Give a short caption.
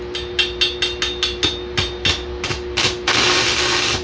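Stick (arc) welding with a homemade welder built from a microwave oven transformer: a run of sharp crackling clicks as the electrode is struck to start the arc.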